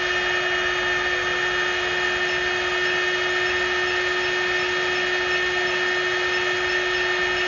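Steady hum and whine of a switched-on shockwave therapy machine idling, with two constant tones. Faint high pips about twice a second through the middle come from the touchscreen's energy button being pressed repeatedly.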